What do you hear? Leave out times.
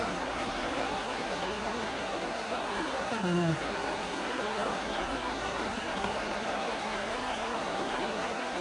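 Shallow river water running fast over a stony riffle, a steady rush close to the microphone.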